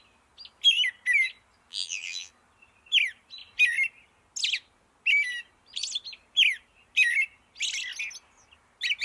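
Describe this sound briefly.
A small songbird chirping over and over.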